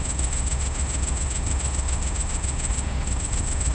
Marais-Vernier, France - Criquets
This day, we slept in a pasture. Here, some criquets sing during the night.